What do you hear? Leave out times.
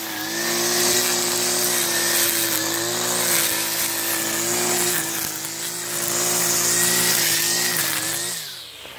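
Kawasaki TJ 35 E two-stroke brush cutter engine running at high revs while cutting weeds, with the throttle eased off several times.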